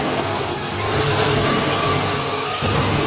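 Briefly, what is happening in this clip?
Electric drill running under load, boring into a door to fit a lock, its motor pitch wavering as it cuts.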